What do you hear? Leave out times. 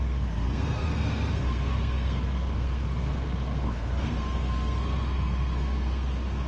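Hitachi ZX140W-3 wheeled excavator's diesel engine running steadily as the machine drives and turns.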